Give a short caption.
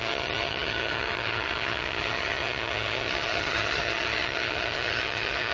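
Airbus A320's CFM56 turbofan engines running with a steady whine.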